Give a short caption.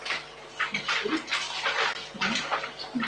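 Paper rustling as sheets and booklet pages are leafed through: an irregular run of soft crackles and flicks.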